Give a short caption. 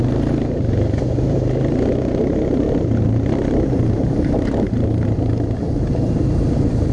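ATV engine running under way, its note swelling and easing with the throttle, with a couple of brief knocks.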